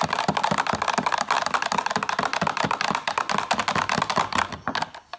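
Wire whisk beating fast against the inside of a glass measuring cup of liquid, a rapid run of clicks and taps that stops about five seconds in.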